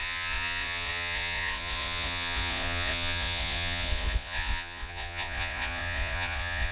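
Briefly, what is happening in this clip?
Go-kart engine with a stinger exhaust, heard from onboard while lapping, its pitch rising and falling with the throttle.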